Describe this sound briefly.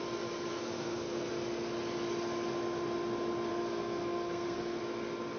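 SuperMax 19-38 combo drum/brush sander with a wire wheel head starting up.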